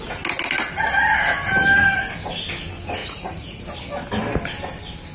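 Rotary range selector of a Sanwa N-501D analog multitester clicking quickly through its detents, about six sharp clicks in a row about half a second in. Just after, a chicken calls, with faint bird chirps later.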